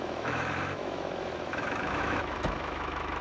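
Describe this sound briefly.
Toy tractor running with a steady, engine-like sound while it pulls a small homemade drilling rig.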